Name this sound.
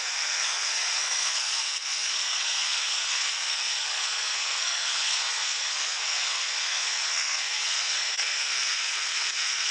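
rushing water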